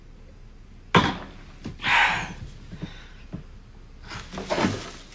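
A single sharp knock of a glass set down on a hard counter, about a second in, then a soft breathy exhale and faint small clicks and rustles against quiet room tone.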